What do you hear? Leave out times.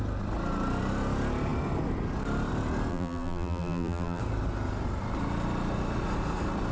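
CFMoto 625 cc ATV engine running under way on a snowy track, its pitch rising and falling with the throttle, over a steady low rumble.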